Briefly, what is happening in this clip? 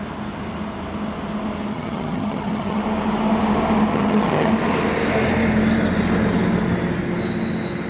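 Passing road traffic.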